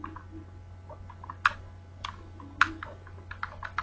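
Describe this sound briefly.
Light clicks and taps from a plastic airsoft Glock-replica pistol being handled: a few scattered single clicks.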